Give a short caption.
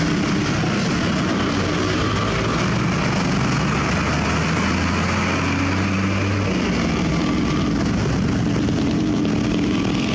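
Dump truck engine running steadily.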